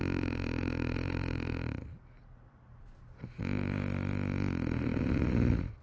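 A person snoring: two long snores of about two and a half seconds each, with a pause between them.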